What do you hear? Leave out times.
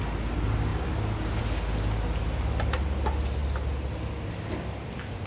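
A small bird chirps a few times, short and high, over a steady low hum, with light clicks and rustles as a tortilla and foil-wrapped food are handled.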